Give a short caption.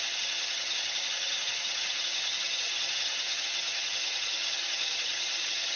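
Small electric motor of a 1/24 RC car conversion running steadily, driving a 3D-printed plastic gearbox and rear driveshaft: an even, high whir that holds its pitch throughout.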